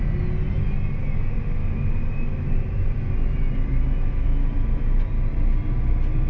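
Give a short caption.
Farm tractor engine running, heard from inside the cab as it pulls away.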